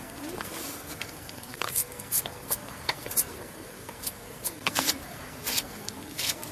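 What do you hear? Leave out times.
Raw green banana being peeled and cut on an upright boti blade.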